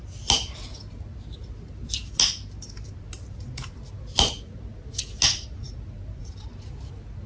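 Benchmade Bugout folding knife being closed and opened by hand, its AXIS lock and blade snapping with four sharp clicks, each a second or two apart, some with a faint slide just before.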